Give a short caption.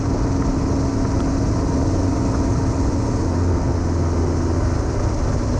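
Kawasaki Versys 650's parallel-twin engine running under way, picked up by a camera mounted on the motorcycle. Its pitch rises and falls with throttle and gear changes.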